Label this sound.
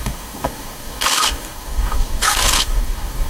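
camera shutter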